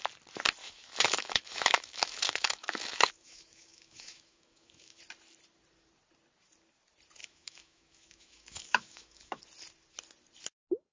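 Clear plastic bags of squishies being squeezed and crinkled in the hands, a dense run of crackling for about the first three seconds. Then quieter handling of small clear squishy cubes, with a few soft sticky clicks.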